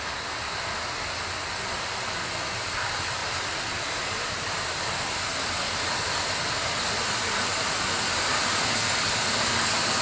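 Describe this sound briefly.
Narrow-gauge 2-8-2 steam locomotive approaching slowly with a steady hiss of steam, growing steadily louder as it nears.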